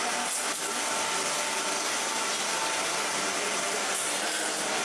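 Steady hiss of the water jets of an automatic coach-washing plant spraying the underframe and bogies of a slowly passing railway coach, with a brief louder rush about four and a half seconds in.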